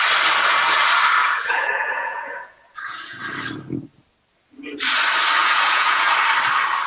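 A person taking deep, full diaphragm breaths close to the microphone. There are two long, loud breaths of about two seconds each, with a shorter, softer breath between them.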